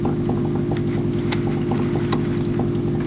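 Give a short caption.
Aquarium equipment running with a steady low hum. Faint scattered clicks and ticks sit over it.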